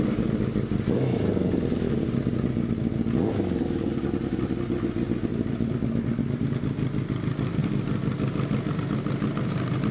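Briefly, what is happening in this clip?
Air-cooled motorcycle engine with pod air filters and a short exhaust, running on the bench at a fast idle.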